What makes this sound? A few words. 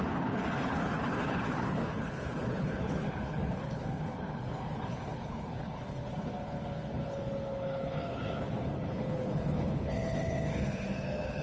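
metro train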